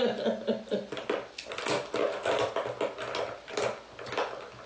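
Irregular clicks and light knocks of small containers and tools being handled on a tabletop. A woman's voice murmurs briefly at the start.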